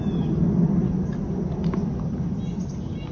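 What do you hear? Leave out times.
Outdoor ambience.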